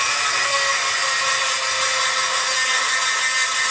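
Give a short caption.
Dremel 4000 rotary tool with a carbide porting bit, grinding and smoothing the intake port of a Chinese 80cc (PK80) bicycle engine cylinder. It makes a steady high whine whose pitch shifts with load, dipping briefly a few times as the bit is eased off and put back to the metal.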